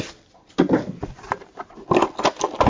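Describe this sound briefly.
Plastic shrink wrap torn off a hockey card tin and crinkled, with rustling and sharp clicks as the tin is opened and its foil packs are taken out.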